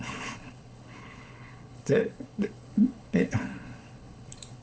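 A man breathes out, then makes a few short wordless sounds with his voice about two seconds in. A couple of faint clicks come near the end.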